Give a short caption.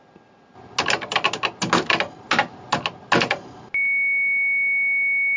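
A quick run of short high beeps.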